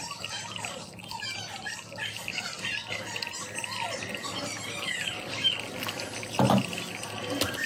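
Hot water poured in a thin stream from a gooseneck kettle onto coffee grounds in a paper-lined pour-over dripper, a soft steady trickle and splash. A sharp knock about six and a half seconds in, and a lighter click a second later.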